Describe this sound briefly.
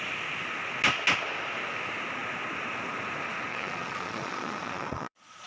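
Rushing stream water.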